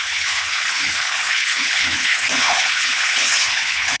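Minced meat and liver frying in hot oil in a wok over high heat, sizzling steadily while a spatula stirs and scrapes through it. The sound cuts out for an instant near the end.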